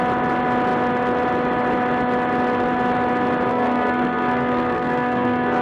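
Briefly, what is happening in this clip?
Motor and propeller of an FPV model aircraft, heard from onboard, running at a steady pitch with a rush of air noise.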